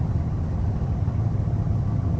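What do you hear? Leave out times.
Low, steady rumble of road vehicle engines idling.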